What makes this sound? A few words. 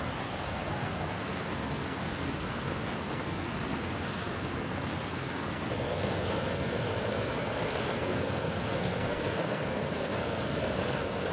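water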